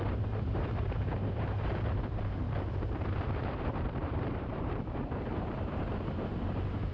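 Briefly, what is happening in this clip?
Honda Click 125i scooter's single-cylinder engine running at a steady pitch under load, climbing a steep grade with a passenger aboard. Wind buffets the camera microphone.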